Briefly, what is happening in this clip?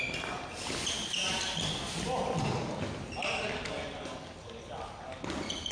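Badminton rally in a large hall, with sharp racket strikes on a shuttlecock and players' footsteps on the court, the hall echoing. A few hits stand out loudly. Voices talk throughout.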